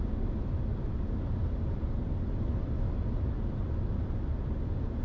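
Steady low rumble of road and tyre noise, with a light wind hiss, inside a Volvo XC60's cabin at highway speed.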